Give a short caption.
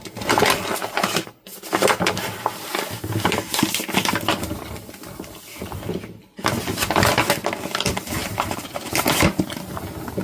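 Plastic corn starch bag crinkling and crackling in the hand as the starch is shaken out of it into a bowl. It comes in crackly bursts.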